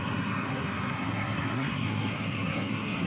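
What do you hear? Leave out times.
Turbine engine and ramp machinery noise around a ski-equipped C-130 transport.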